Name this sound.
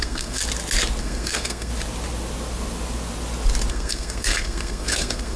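card pack wrapper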